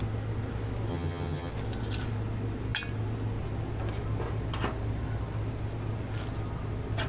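Metal cooking utensils clinking against stainless steel bowls and a pot as cooked ramen noodles are dished out: scattered sharp clinks, the sharpest about two and a half seconds in, over a steady low hum.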